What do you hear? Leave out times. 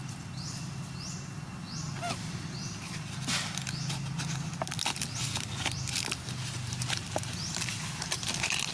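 Rustling and crackling.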